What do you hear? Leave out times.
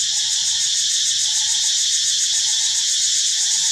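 Dense insect chorus, a steady high shrill buzzing.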